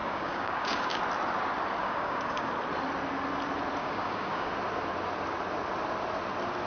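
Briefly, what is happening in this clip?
Light metal jingling, like keys, over steady street and traffic noise.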